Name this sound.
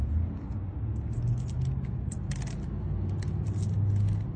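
packaging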